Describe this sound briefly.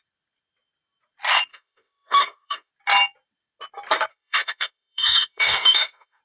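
Scattered metallic clinks and clanks of spanners and a homemade bolt-type puller being unbolted and taken off a tractor clutch pressure-plate assembly.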